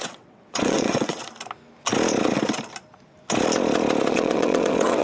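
Remington Mighty Mite Deluxe MMD3 chainsaw's 34cc two-stroke engine being pull-started: it sputters briefly three times, then catches about three seconds in and keeps running, its speed rising and falling near the end.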